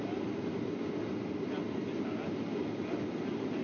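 Steady, loud cabin roar of a jet airliner in flight, from the engines and the airflow over the fuselage, heard at a window seat.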